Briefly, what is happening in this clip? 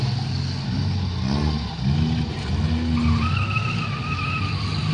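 Engines of several battered race cars running laps on a paved oval, revving and passing one another. Their pitch shifts up and down throughout.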